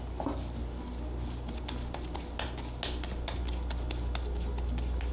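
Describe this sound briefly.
Hands wrapping a ball of masa in corn husks on a wooden cutting board: soft rustling of husk with scattered light taps and clicks, over a steady low hum.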